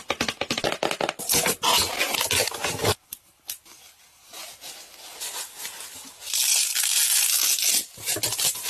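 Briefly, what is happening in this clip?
Packaging being opened: cardboard box and plastic wrapping handled, rustling and tearing as a plush toy is unpacked.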